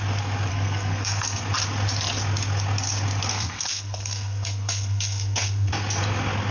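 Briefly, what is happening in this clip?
Metal kitchen tongs clicking and scraping against a wok and crab shells as whole crabs and corn are turned in the pan, a steady low hum running underneath.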